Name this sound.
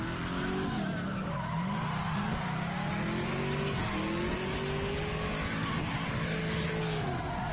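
drift car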